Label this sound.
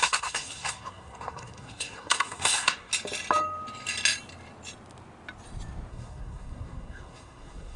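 dishes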